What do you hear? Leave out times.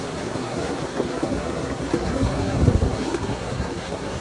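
Hot tub jets churning and splashing the water steadily, close to the microphone, with wind buffeting the microphone.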